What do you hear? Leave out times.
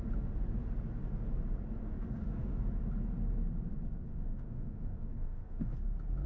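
A car driving: steady engine and road rumble.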